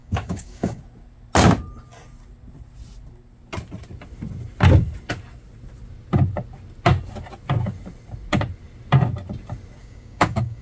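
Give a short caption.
Plastic dash panels and screws of a Polaris Ranger 1000 UTV being worked loose and pulled off: scattered clicks, taps and knocks.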